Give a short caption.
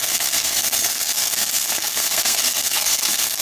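Hot oil sizzling and crackling steadily in a frying pan where chicken drumsticks are frying.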